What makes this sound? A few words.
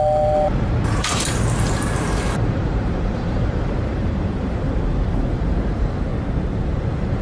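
doorbell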